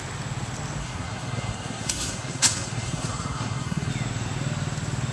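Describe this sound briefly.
Outdoor forest ambience: a steady low drone and a thin high steady tone.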